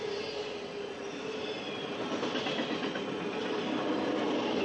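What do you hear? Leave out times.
Intermodal freight train of trailers on flatcars rolling past, a steady rumble and rattle of steel wheels on rail with clickety-clack over the joints and a faint thin squeal from the wheels.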